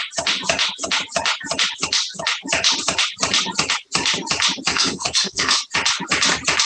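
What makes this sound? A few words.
vacuum pump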